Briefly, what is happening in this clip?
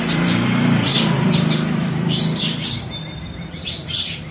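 Small birds chirping over and over, many short, quick calls scattered throughout.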